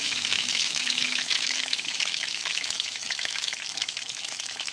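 Parmesan-crusted chicken breast sizzling and crackling in hot olive oil, a dense spatter of tiny pops that eases slightly toward the end.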